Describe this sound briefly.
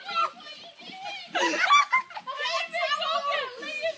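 Several people talking and calling out in high, excited voices, with some laughter.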